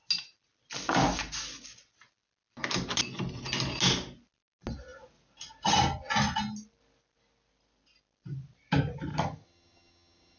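Steel workpieces being handled and worked at a bench vise: four short bursts of metal clunks and scraping, with dead silence between them.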